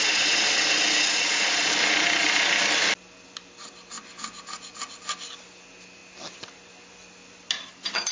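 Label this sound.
belt grinder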